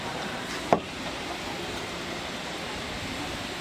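Steady noise at a street-food crepe griddle. Two light clicks come near the start, and a single sharp knock of a utensil comes about a second in.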